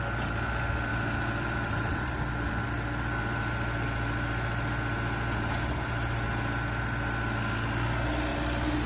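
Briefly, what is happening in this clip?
Doosan DH60 mini excavator's diesel engine running steadily at idle, with a steady high whine over the low engine note.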